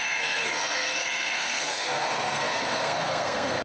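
Handheld angle grinder cutting through a steel bar: a steady, high-pitched grinding that stops suddenly just before the end.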